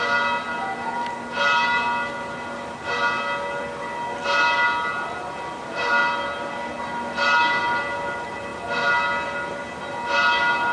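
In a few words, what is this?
church bell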